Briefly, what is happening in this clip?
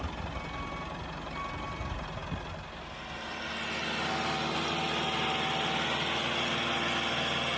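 Miniature tractor engine running steadily.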